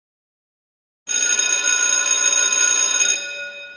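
A bell ringing loudly and steadily for about two seconds, then dying away as it rings out.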